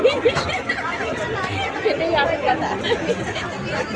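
Chatter of several people talking at once close by, overlapping voices with no one voice standing out.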